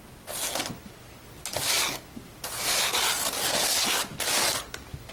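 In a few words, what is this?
kitten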